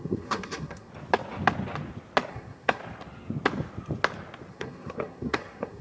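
Nails being driven into shingles along a roof ridge: a series of about ten sharp knocks at uneven spacing, roughly one every half second to second, each with a short ring.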